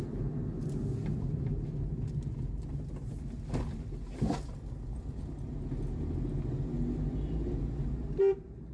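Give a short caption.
Steady low rumble of a vehicle driving on the road.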